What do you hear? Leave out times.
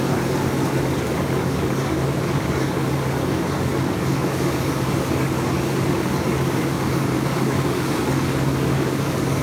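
Brush-roller ginger washing machine running steadily: a constant motor hum under the even churning noise of the rotating brush rollers and water spray working a load of ginger.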